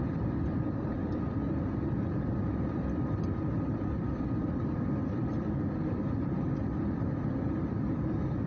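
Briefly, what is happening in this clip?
Steady jet airliner cabin noise from a window seat over the wing.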